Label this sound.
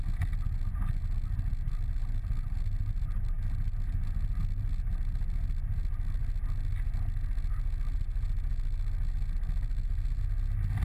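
ATV engine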